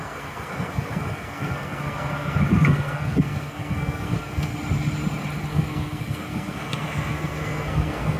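A steady low engine hum and rumble, with wind buffeting the microphone.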